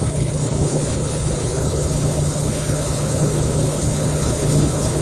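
Steady low machine hum with a hiss. There are no distinct knocks or clicks.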